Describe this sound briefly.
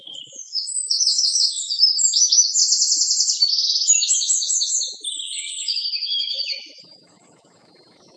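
Songbirds singing and chirping: a steady run of short high chirps and quick repeated trills, one after another with brief gaps.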